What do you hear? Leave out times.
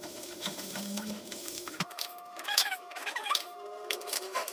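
A spoon and a metal spatula clicking and scraping irregularly on a metal griddle as crema is spread over sopes and they are lifted off, over a faint steady tone.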